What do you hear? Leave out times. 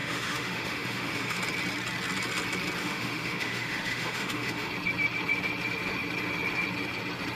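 Atlas 618 bench lathe running steadily while it drills and bores a metal pulley blank, a small motor and belt drive whine with the sound of the cut.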